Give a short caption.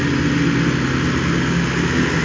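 Engine of a big Jacobson mower running steadily while mowing grass: a constant drone with a little variation in pitch.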